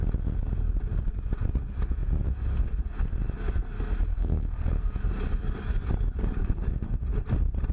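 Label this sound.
pickup truck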